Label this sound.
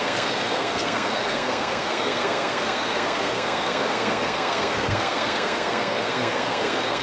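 outdoor ambience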